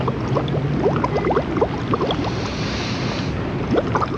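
Water bubbling and gurgling, a quick run of short rising blips over a low rumble, with a brief hiss about three seconds in.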